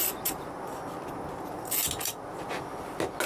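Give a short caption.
Hands rubbing and packing casting sand into a metal flask ring on a metal tray.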